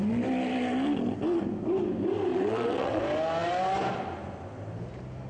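Lamborghini Aventador's V12 accelerating hard, its pitch climbing steadily for about four seconds before the revs fall away. A steady low engine hum runs underneath.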